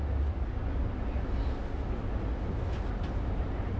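Funicular railway car running, a steady low rumble with a couple of faint clicks about three seconds in.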